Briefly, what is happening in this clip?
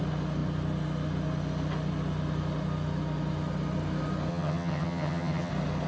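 Diesel engine of a John Deere knuckleboom log loader running steadily while it handles logs, a constant low drone with no breaks.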